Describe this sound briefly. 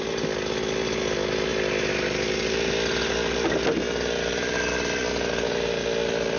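A 52cc two-stroke Chinese chainsaw on an 18 inch bar cutting through willow logs at high revs, the engine pitch wavering up and down as it works under load.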